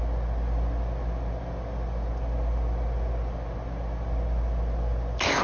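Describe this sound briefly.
Steady low room hum.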